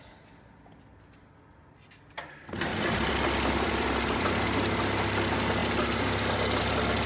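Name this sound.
paper jogger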